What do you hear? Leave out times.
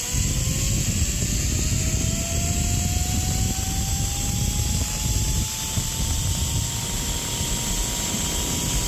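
Zipline trolley pulleys whirring along a steel cable.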